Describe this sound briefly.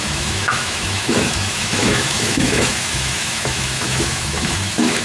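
Vegetables and spice powders frying with a steady sizzle in a metal pot while being stirred with a wooden spoon.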